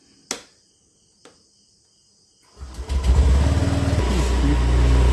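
A single click about half a second in, then about three seconds in a Honda fuel-injected scooter's single-cylinder four-stroke engine starts and settles into a steady idle.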